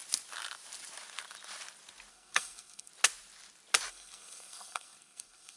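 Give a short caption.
Hatchet chopping branches off a spruce pole: sharp strikes.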